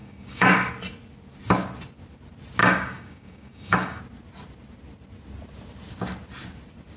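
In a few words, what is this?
knife chopping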